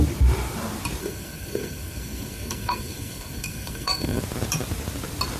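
Chewing on fried calamari at the start, then a metal fork clinking several times against a glass bowl of noodles, in short sharp clicks spread over the last few seconds.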